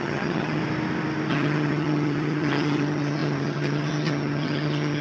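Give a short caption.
A car engine idling steadily, an even low hum, with a few faint clicks.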